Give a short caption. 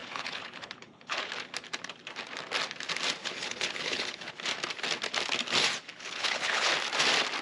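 Masking tape and paper being peeled off freshly painted window trim, crackling and tearing in quick runs, with a few sharp snaps.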